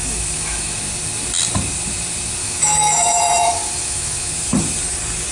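Ratchet wrench tightening a bolt: a click, a short buzzing run of ratchet clicks about two and a half seconds in, then another click.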